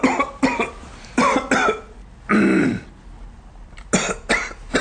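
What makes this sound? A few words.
cough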